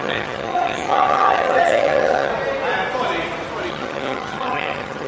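Several voices talking and calling out over each other: photographers shouting directions to the person they are photographing.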